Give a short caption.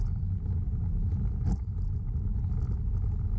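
Steady low rumble of wind buffeting a bicycle-mounted action camera's microphone and tyres rolling over asphalt while riding. A handful of sharp clicks and knocks come through, from the bike jolting over cracks in the pavement.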